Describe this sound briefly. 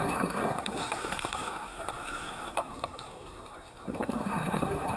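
Scuba regulator breathing underwater, heard through a GoPro's waterproof housing.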